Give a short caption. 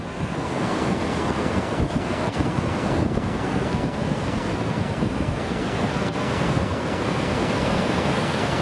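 Terraced Falls' whitewater cascades rushing steadily, with wind buffeting the microphone.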